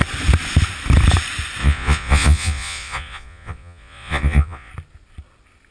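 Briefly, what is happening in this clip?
Powder snow rushing and hissing under a rider descending a steep slope, with heavy thumps from turns and bumps.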